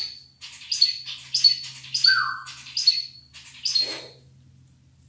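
A pet parrot calling in a run of about seven short, sharp chirps with a high held note, one every half-second or so, with a single lower, longer call about two and a half seconds in.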